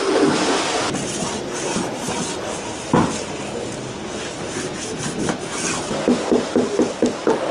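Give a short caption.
Hand panning of gold concentrate in a metal pan: soft handling and dripping, a single knock.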